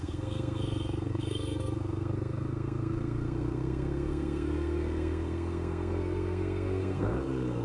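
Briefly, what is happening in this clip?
Motorcycle exhaust running loud with the DB killer (silencer baffle) removed, the bike cruising at a steady engine speed.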